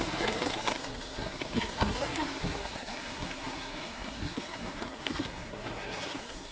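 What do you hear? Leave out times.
Mountain bike riding over a dirt and gravel trail: tyres rolling with a steady rattle, and frequent knocks and thumps as the bike goes over bumps.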